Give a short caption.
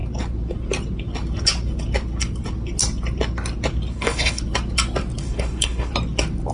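Close-up eating sounds of a man eating with his hands.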